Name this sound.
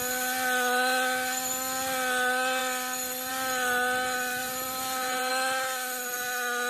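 brushcutter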